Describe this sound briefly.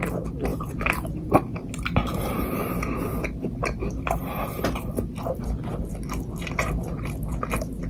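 A person chewing food close to the microphone, with many small wet mouth clicks throughout, over a low steady hum.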